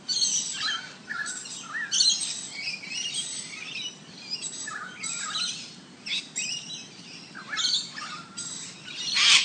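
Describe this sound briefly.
Small birds chirping and calling, many short scattered calls.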